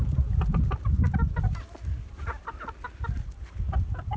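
A flock of hens clucking in many short, overlapping notes as they feed on chopped tomatoes, over a low rumble.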